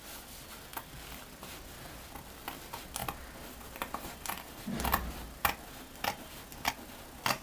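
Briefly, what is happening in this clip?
Handling noises from dressmaking work at a table.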